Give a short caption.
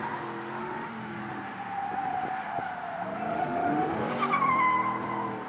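Ford F-150 SVT Lightning's supercharged 5.4-litre V8 working hard through an autocross course.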